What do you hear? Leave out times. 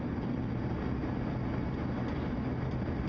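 Steady cabin noise inside an Embraer ERJ-145 regional jet in flight: the low, even drone of its two rear-mounted Rolls-Royce AE 3007 turbofans mixed with airflow over the fuselage, with no change in pitch or level.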